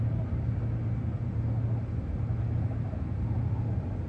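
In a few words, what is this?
tram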